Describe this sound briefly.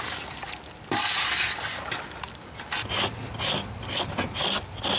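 A blade scraping the fibers off a root used for canoe lacing.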